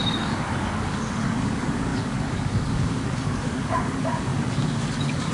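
A horse's hoofbeats on the sand of an arena, faint under a steady low rumble of wind on the microphone.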